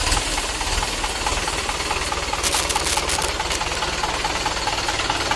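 Mahindra tractor's diesel engine idling steadily, a low rumble with a regular light ticking clatter. A brief hiss about two and a half seconds in.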